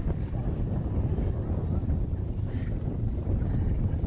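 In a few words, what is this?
wind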